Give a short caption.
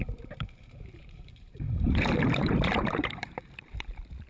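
Scuba diver breathing underwater.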